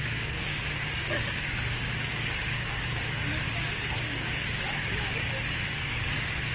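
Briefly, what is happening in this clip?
Large park fountain's water jet falling into its basin, a steady rushing.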